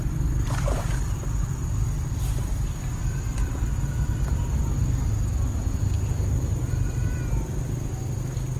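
A hooked tilapia splashing and flapping at the water's edge, with two short splashes near the start, over a steady low rumble and a thin, steady high whine, plus a few faint short chirps.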